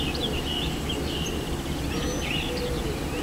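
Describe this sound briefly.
Small songbirds chirping, with short high calls and a few quick trills scattered through, over a steady low background rumble.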